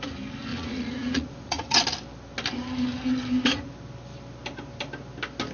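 A 1980s JVC CD player's disc drive whirring twice, each time for about a second, as it skips between tracks. Sharp mechanical clicks come between the two whirs, and a run of light ticks from the front-panel buttons follows.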